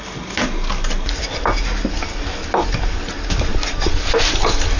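A spoon scrapes briefly across a bamboo cutting board. After a short break, a wooden rolling pin rolls a sheet of dough out on the board: a steady rubbing sound, with sharp knocks of the pin on the wood about once a second.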